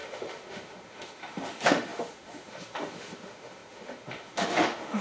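Plastic clicks and clunks of a Maxi-Cosy Pebble infant car seat being worked loose from its adapters on a Cybex Mios stroller, a fit that releases less smoothly than with Cybex's own seats. The loudest knock comes about two seconds in, with a few more near the end.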